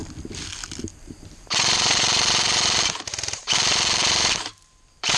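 Airsoft rifles firing on full auto: three long bursts of rapid shots, the first the longest, with a few short stuttering shots between the first two bursts. The first burst starts about one and a half seconds in, after some quiet rustling.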